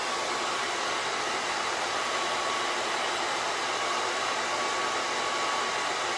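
Handheld hair dryer blowing steadily on a wet painted wooden sign to dry the paint, with a faint steady motor whine. It is switched off near the end and the whine falls away as the motor spins down.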